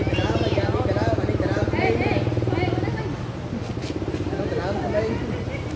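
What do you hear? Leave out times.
Indistinct voices over a steady low engine hum.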